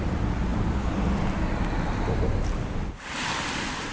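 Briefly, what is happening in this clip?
Wind buffeting an outdoor microphone: a heavy, steady low rumble under a rushing hiss.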